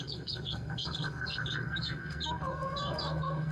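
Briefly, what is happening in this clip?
Aseel chicks peeping in rapid, continuous high chirps.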